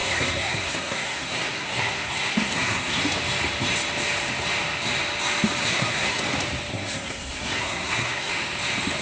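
Linear doypack filling and sealing machine for liquids running: a steady mechanical clatter of irregular clicks and knocks over a continuous hiss, with a faint steady tone underneath.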